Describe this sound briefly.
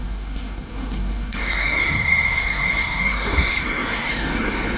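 Small electric motor of an Andoer battery-powered camera dolly whirring with a steady high whine.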